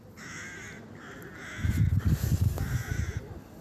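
Crows cawing: a few harsh calls, each about half a second long. About two seconds in, a louder low rumble comes in and lasts for about a second and a half.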